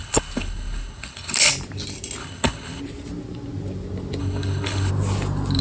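Rotary leather hole-punch pliers squeezed through leather, with a loud sharp snap about a second in and a smaller click a second later. Handling noise follows, and another sharp snap comes right at the end.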